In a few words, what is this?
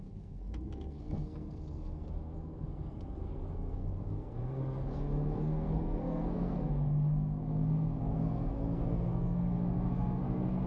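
car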